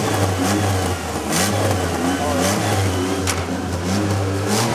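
Plymouth Acclaim's engine running and being revved over and over, its pitch rising and falling about once a second over a steady low hum.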